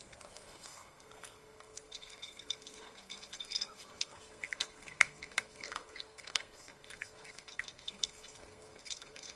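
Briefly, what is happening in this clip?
Shih Tzu eating dry kibble off a ceramic plate: faint crunching and irregular small clicks of kibble and teeth against the plate.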